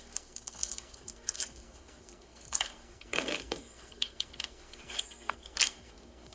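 Steel saw chain of a Husqvarna 450 chainsaw clinking and rattling as it is pulled off the guide bar and drive sprocket and piles up, its links giving scattered sharp clicks and a longer rattle about three and a half seconds in.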